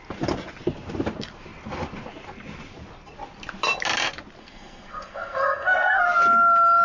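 Light clinks and scrapes of utensils on dishes, with a louder clatter about four seconds in. Near the end a rooster crows: one long call with a steady held note.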